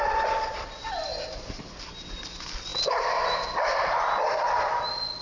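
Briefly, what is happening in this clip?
Dogs vocalizing in play.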